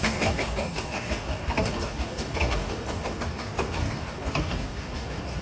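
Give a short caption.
Narrow-gauge steam train moving away.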